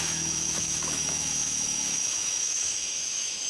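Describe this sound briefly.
Bornean pygmy elephants rumbling: a long, low rumble.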